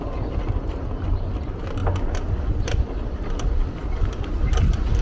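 Bicycle being ridden: a steady low rumble of tyres and wind, with scattered clicks and rattles from the drivetrain.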